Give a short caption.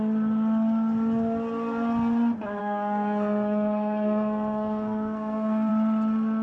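Rally car engines at full throttle.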